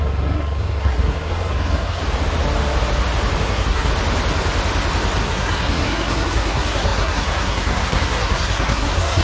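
Mountain creek rushing in white-water cascades over bedrock slabs: a steady rush of water with a strong low rumble.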